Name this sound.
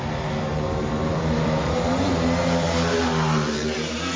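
motorcycle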